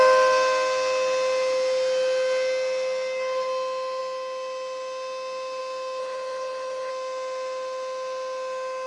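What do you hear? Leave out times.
Vacuum cleaners running.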